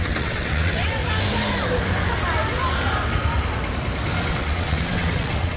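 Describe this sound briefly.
Outdoor street ambience: people talking in the background over a steady low rumble.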